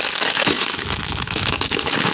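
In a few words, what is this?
plastic bag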